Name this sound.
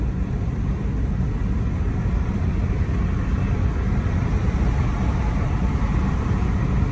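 car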